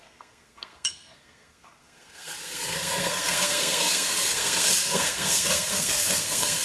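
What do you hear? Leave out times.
Two light metallic clicks.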